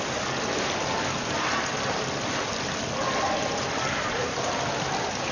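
A steady rushing hiss, like falling or flowing water, that keeps an even level throughout.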